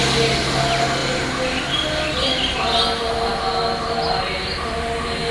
太麻里街, Taimali Township - Funeral chanting and Bird
Street in the village, Funeral chanting, Bird call, Traffic sound
Taitung County, Taiwan, 28 March 2018